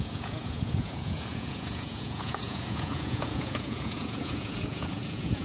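A Nissan minivan driving slowly past close by on a rough road, its engine running low and steady.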